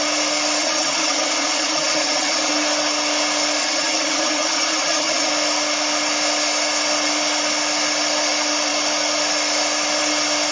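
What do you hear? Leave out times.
Spindle of a Tiptopcnc 1325 CNC router running steadily while its small carving bit cuts relief detail into MDF board. It makes an even motor whine with a constant hum and hiss, with no change in level.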